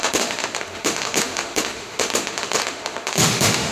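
Aerial fireworks going off: an irregular run of bangs and crackles, several a second, with two louder booms about three and a half seconds in.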